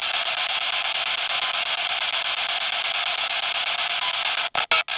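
Steady, loud hiss of static with little bass, broken by three brief dropouts near the end.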